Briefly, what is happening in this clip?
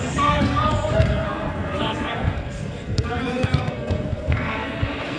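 Indoor futsal being played on a wooden sports-hall floor: repeated ball kicks and bounces against the boards, with players calling out indistinctly in the reverberant hall.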